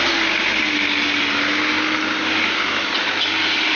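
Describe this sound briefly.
Sonalika Sikander tractor's diesel engine running hard under load in a tug-of-war pull.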